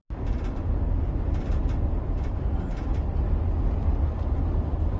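Road noise inside a moving car's cabin: a loud, steady low rumble of tyres and wind that cuts in suddenly just after the start.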